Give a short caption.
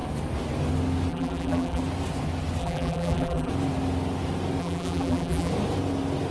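Air-cooled VW Beetle flat-four engine of a Baja Bug running steadily under load over a rough dirt trail, heard from inside the cabin as a steady low drone.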